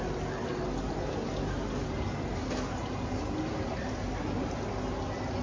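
Water pouring and trickling steadily into an open pool, over a steady low hum.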